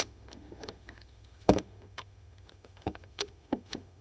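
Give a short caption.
Metal parts of a Robinson Armament XCR-L rifle clicking and clacking as it is reassembled by hand: recoil spring and guide rod going back in and the hinged receiver closing. The clicks come separately.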